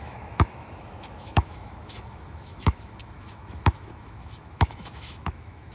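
Basketball being dribbled on a hard outdoor court, one sharp bounce about every second.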